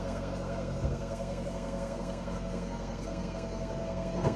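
Toyota Avanza petrol engine idling steadily, heard at its stock exhaust tailpipe with no turbo whistler fitted.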